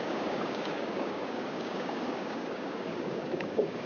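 Shallow river water running steadily over rocks, an even rushing sound.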